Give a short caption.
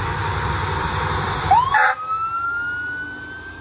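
Fire engine sirens wailing as it pulls away, two or more sirens sweeping up and down over each other, with the diesel engine running underneath.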